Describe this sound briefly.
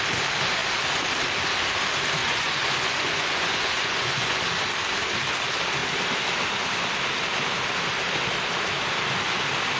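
HO-scale model trains running on the layout: a steady rushing hiss of small wheels on the track and the locomotives' electric motors.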